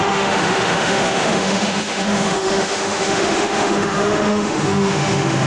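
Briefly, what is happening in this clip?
A pack of mini stock race cars running at speed, many engines sounding together with their pitches rising and falling.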